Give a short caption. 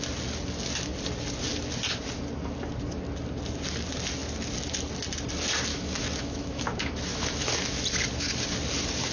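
Plastic bubble wrap crinkling and crackling as it is pulled apart and unwrapped by hand, with many small irregular crackles.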